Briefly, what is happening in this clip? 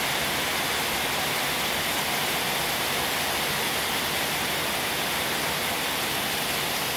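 A steady, even rushing hiss that does not change, with no distinct crunches, clicks or other events.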